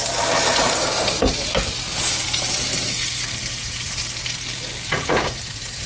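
A pat of butter melting and sizzling in a hot frying pan, the hiss easing off mid-way and picking up again near the end. A couple of sharp clicks about one and a half seconds in, and two fainter ones later.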